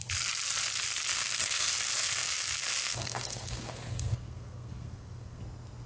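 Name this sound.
frying food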